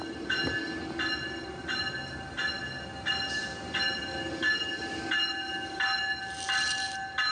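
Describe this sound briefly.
Amtrak ACS-64 electric locomotive ringing its bell in steady repeated strokes as it moves slowly through the station.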